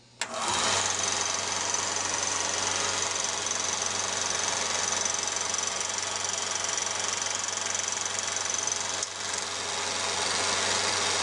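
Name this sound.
film projector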